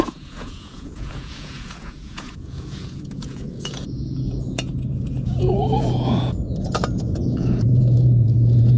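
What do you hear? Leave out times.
Backpacking gas stove burner running with a low steady hum that grows louder.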